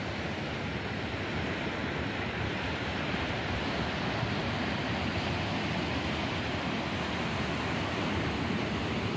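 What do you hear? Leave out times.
Sea surf breaking and washing up a sandy beach, a steady rushing wash with no single wave crash standing out.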